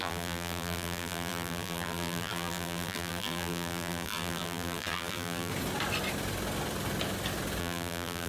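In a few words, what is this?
ladle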